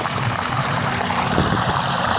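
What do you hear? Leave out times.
Steady splashing and gurgling of water running into a pond, churning and bubbling over stones.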